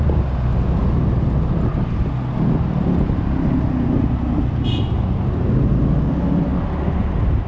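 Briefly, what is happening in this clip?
Automatic scooter being ridden in road traffic: steady engine and road noise.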